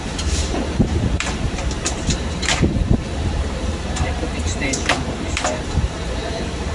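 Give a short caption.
Steady low machinery hum with scattered clicks and knocks of hand work on a metal machine, and a voice now and then.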